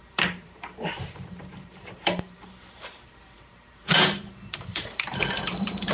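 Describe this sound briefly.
Metal lathe: a few light clicks and knocks from handling the work and tooling.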